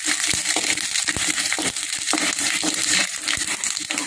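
Tempering in a stainless steel kadai: mustard and cumin seeds with chana dal and urad dal sizzling in hot oil, stirred with a wooden spatula. A steady hiss with many short, sharp crackles throughout.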